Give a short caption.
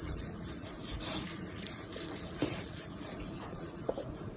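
Plastic rattle ball toy rattling as a dog noses and rolls it.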